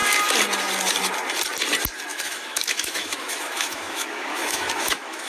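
Thick slime being squeezed and pressed by hand, giving a dense crackling and popping with a few sharper clicks.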